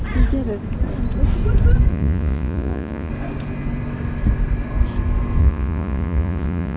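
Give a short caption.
Outdoor street ambience with people's voices in the background.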